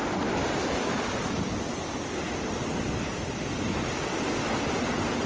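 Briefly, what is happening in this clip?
Ocean surf breaking on a sandy beach.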